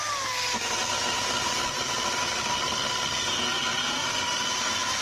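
Echo DCS-2500T 56-volt battery chainsaw with a 12-inch bar running at full speed, its chain cutting through a 4x6 wooden post: a steady motor whine with a brief rise and dip in pitch right at the start.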